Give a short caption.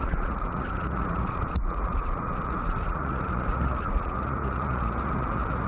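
Loud, steady rush of whitewater as a kayak surfs a standing river wave, heard close to the water from a camera on the paddler.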